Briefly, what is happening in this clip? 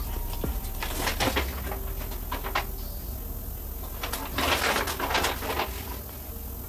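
Plastic packaging crinkling and light clicks of chrome metal tubes and fittings being handled while a space-saver shelf is put together.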